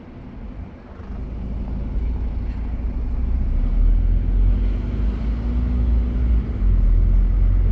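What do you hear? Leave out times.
A sightseeing bus driving through city traffic, heard from its open top deck: a steady engine hum with road noise.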